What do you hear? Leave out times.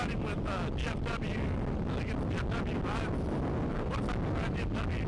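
Loud, distorted wind buffeting on the microphone of a riding dirt bike, with the Yamaha WR450F's engine beneath it at road speed.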